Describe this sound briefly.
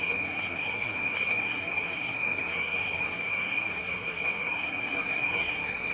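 Night chorus of trilling insects: several steady high trills and a pulsing chirp.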